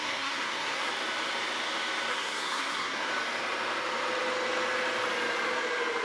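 Milling machine spindle running as a number 8 drill bit bores through cast aluminium, a steady mechanical noise. A whine comes in about two-thirds through and sags slightly in pitch, and the sound cuts off right at the end as the spindle stops.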